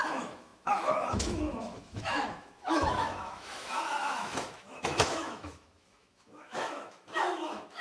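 Heavy thuds and one sharp slam, the loudest about four and a half seconds in, from stunt performers grappling and passing a prop box during a staged fight, among voices.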